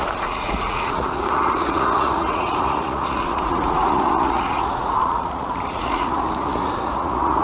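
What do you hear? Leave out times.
Quantum Accurist spinning reel being cranked steadily, its gears giving a continuous whir with scattered light ticks, as a hooked trout is reeled in.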